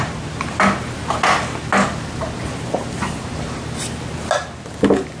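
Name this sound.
spoon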